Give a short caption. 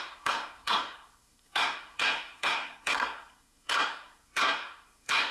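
Wooden mallet striking a timber to drive the two halves of a hand-cut Japanese scarf joint together.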